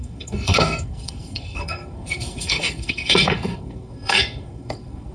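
Brass fuel tank and fittings of a SVEA No.100 paraffin pressure stove clinking and knocking as it is handled and turned over: a handful of sharp metallic clinks, the loudest nearly four and a half seconds in.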